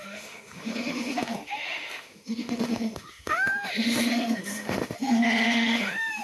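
Goats bleating over and over, a mix of deeper adult bleats and higher, wavering calls that fit the young kids.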